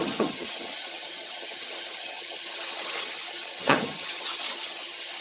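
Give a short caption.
A steady hiss of kitchen room noise, with a few short knocks and bumps from someone moving about out of sight.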